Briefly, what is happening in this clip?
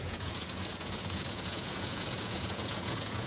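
Ryko automatic car wash working over the car, heard from inside the cabin: water spraying and drumming on the glass and body over a steady low rumble of the wash machinery.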